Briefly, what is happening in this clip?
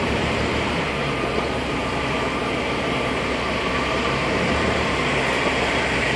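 Steady in-cabin noise of a car creeping forward at low speed.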